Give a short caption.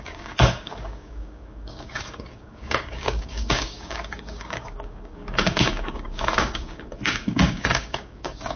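Laminated cards and plastic sleeves being handled and fitted into a ring binder: scattered taps, clicks and rustles.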